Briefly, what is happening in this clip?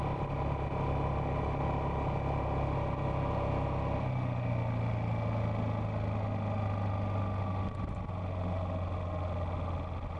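Yamaha X-Max 250 scooter's single-cylinder four-stroke engine running under way.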